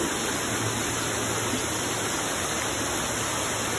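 Steady rushing and bubbling of water in rows of aerated fingerling-rearing tubs fed by PVC pipes, with two brief clicks right at the start.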